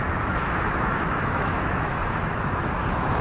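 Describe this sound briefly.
Ocean surf breaking on a rocky shore: a steady wash of noise.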